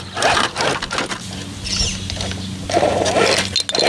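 Axial RR10 Bomber RC rock crawler knocking and scraping against rock as it tumbles back onto its wheels after a rollover: a run of sharp clicks and knocks, over a low steady hum.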